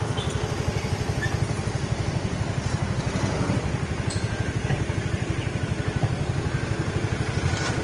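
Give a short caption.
Motorcycle engine running steadily at low riding speed, with road and traffic noise.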